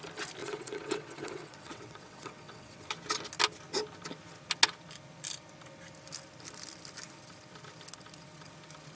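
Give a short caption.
Scattered light clicks, taps and knocks of painting work: a small paint roller working over a metal hand press and being dipped in a paint tin.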